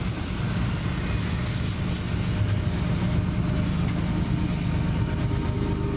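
Double-stack intermodal freight train's container cars rolling past, a loud steady noise of steel wheels on the rails.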